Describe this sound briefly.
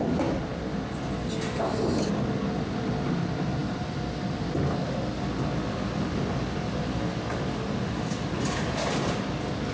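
Bowling alley sounds.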